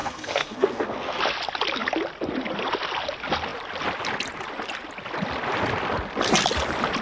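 Water splashing and gurgling: it sets in suddenly and runs on unevenly with many small splashes, swelling briefly about six and a half seconds in.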